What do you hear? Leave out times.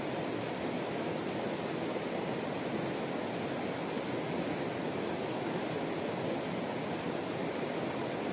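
Mountain river rushing over rocks: a steady, even rush of water.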